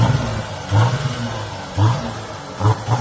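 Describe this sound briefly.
VW Amarok's 3.0-litre V6 TDI diesel.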